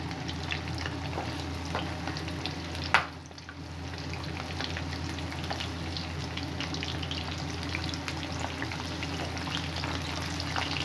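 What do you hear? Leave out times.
Chicken drumsticks deep-frying in hot oil in a wok: a steady crackling sizzle of bubbling oil.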